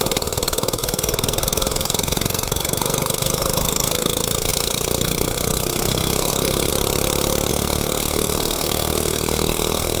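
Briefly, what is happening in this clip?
A Coleman CC100X mini bike's 179cc single-cylinder snowblower engine running with no exhaust pipe at full throttle.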